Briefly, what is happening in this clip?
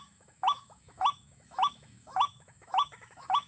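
A bird's call.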